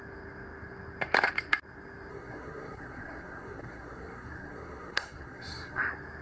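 Metal makeup compacts being handled: a quick run of sharp clicks and clinks about a second in, a single sharp click around five seconds in, then a few softer taps, over a steady faint hum.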